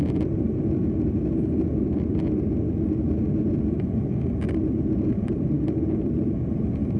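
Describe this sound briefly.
Jet airliner cabin noise during the climb after takeoff: a steady, loud drone of the engines and the air rushing past the fuselage, heard from inside the cabin.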